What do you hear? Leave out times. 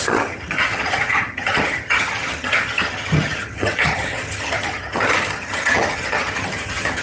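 A long chain of dominoes and Uno cards standing on end toppling one after another across a hard floor.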